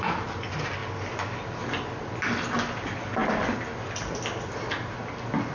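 A man chewing a Big Mac fast and with his mouth full: wet chewing and several short mouth smacks, the loudest about three and a half seconds in.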